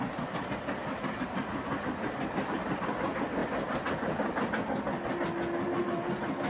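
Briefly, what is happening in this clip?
Two steam locomotives, a War Department 2-10-0 and an LMS Black 5 4-6-0, working hard up a steep 1 in 49 gradient. Their chimney exhausts give a rapid, regular beat.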